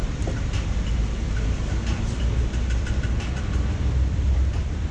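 Wind buffeting the microphone: a steady low rumble that rises and falls unevenly, with a few faint clicks.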